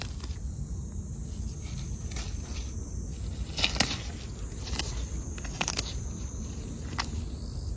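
Scattered small clicks and rustles of a hand handling fig tree leaves and shoots, the sharpest pair about three and a half seconds in, over a low steady rumble.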